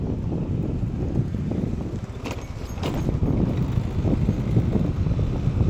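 Low, gusty rumble of wind buffeting the microphone, with a faint brief rattle about two and a half seconds in.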